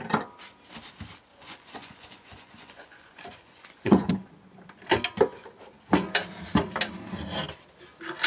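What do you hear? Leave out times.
Bar clamps being handled and tightened on a glued wooden tray frame: scattered knocks, clicks and rubbing of wood and metal clamp parts, with short gaps between them.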